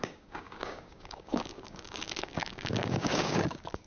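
Plastic wrapping crinkling as it is handled and pulled off a headphone carrying bag, with scattered sharp clicks early on and a busier stretch of crackling in the second half.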